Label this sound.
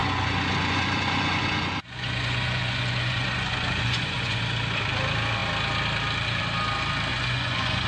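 tractor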